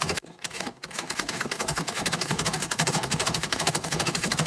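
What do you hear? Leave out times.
Antique treadle sewing machine running steadily, a fast unbroken stream of needle strokes as it stitches embroidery fill.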